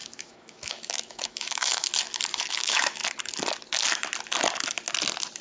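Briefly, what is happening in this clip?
Plastic wrapper of a baseball card pack crinkling and tearing as gloved hands rip it open. Scattered soft rustles and clicks come first.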